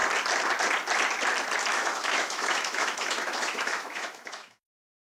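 Audience applauding, many hands clapping in a dense, even patter; the applause cuts off suddenly near the end.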